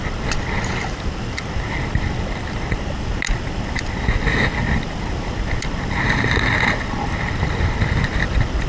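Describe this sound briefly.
Gear handling in a kayak while fishing: a string of sharp clicks and knocks.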